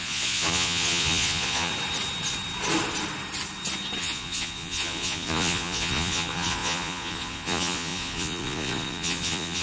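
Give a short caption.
Forging-line noise from an induction bar-heating furnace and its presses: a steady high whine over a low hum and hiss, broken by frequent metallic clanks and knocks.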